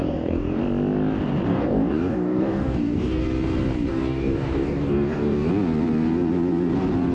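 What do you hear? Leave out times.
Yamaha motocross bike engine being ridden hard on a dirt track, heard close up from the rider's helmet camera.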